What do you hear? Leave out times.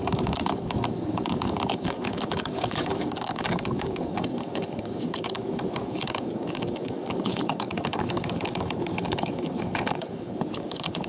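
A screwdriver backing out the screws of a plastic door-panel armrest piece, with many quick irregular clicks and ticks of the tool against the screws and plastic.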